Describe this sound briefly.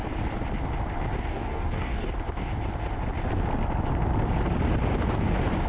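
Steady rush of wind on the microphone with the engine and road noise of a Royal Enfield Himalayan single-cylinder motorcycle riding at road speed.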